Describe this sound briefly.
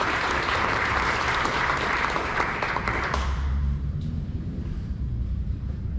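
Audience and panel applauding a speaker's introduction.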